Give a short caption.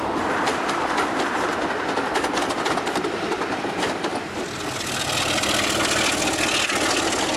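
A diesel locomotive approaches with a steady low engine drone that swells as it nears.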